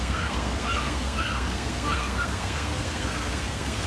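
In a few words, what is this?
ambient noise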